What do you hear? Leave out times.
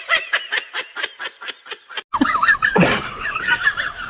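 A cat chattering.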